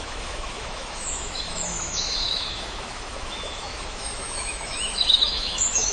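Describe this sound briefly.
Outdoor ambience.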